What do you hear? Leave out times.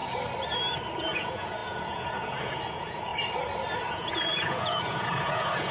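Wild bird ambience: several birds calling.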